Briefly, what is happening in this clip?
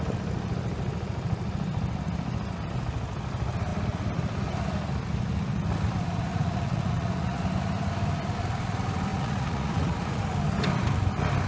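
KTM 690 Duke R's single-cylinder engine running steadily at low speed, heard from the bike as it rides slowly through a course of cones.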